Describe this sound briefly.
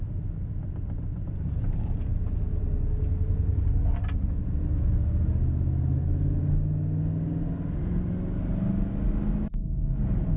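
Engine and road noise inside the cab of a 1994 Dodge Ram 1500 pickup on the move.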